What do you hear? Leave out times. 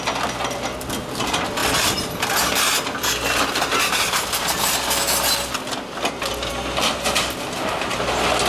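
Link-Belt hydraulic excavator demolishing a brick house: the machine's engine runs steadily beneath repeated crunching, cracking and splintering as its arm tears through roof framing, wood and brick. A steady higher whine from the machine comes and goes.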